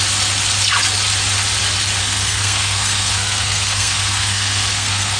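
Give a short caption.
Pork and vegetables sizzling in a hot steel wok as they are stir-fried, with a spatula scraping and knocking against the metal.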